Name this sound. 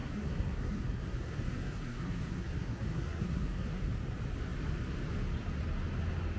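road traffic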